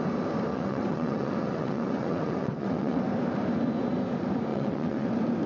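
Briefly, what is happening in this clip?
Steady cabin noise inside an Embraer ERJ-135 regional jet on approach, from its rear-mounted Rolls-Royce AE 3007 turbofans and the rush of air past the airframe.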